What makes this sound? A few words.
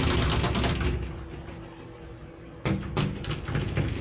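glass tapping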